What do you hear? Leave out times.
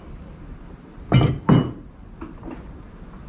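Steel tow-bar and frame tubes of a broadcast spreader knocking and clanking as they are handled and laid on a workbench: about half a dozen knocks.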